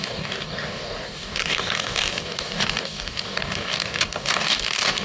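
Plastic packet crinkling and rustling as it is handled, a quick irregular run of sharp crackles starting about one and a half seconds in.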